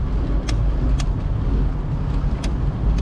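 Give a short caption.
Wind buffeting a camera microphone on a moving bicycle, with steady road and tyre noise.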